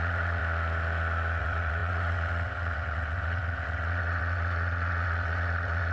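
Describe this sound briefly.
Paramotor engine running steadily at a constant throttle, giving an even, unchanging drone.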